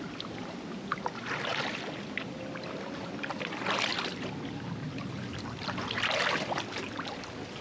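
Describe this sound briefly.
Packraft being paddled along a calm river: the paddle blades swish through the water.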